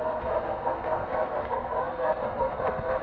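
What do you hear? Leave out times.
HO-scale model train running along the track, picked up close by a camera riding on the train: a steady whine from its motor and gearing with a running rattle from the wheels.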